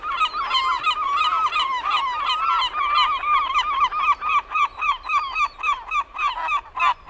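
A flock of gulls calling, a dense chorus of short, repeated, overlapping calls that stops abruptly.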